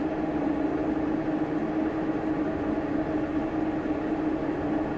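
Milling machine running with a steady hum, its cutter trimming away part of a lathe follow rest clamped to the table.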